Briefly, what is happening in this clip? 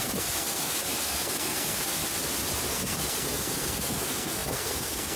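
Waterfall rushing steadily, water falling down a rock face and splashing onto the rocks below.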